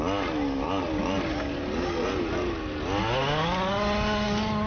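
Small two-stroke petrol engine of a 1/5-scale FG radio-controlled truck, revving up and down in quick throttle blips. About three seconds in it climbs smoothly to a steady, high-pitched full-throttle run.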